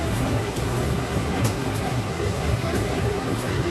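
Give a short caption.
Diesel locomotive's engine running steadily at close range: a loud, even, deep hum.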